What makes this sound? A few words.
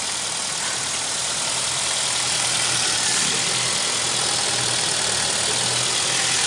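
car engine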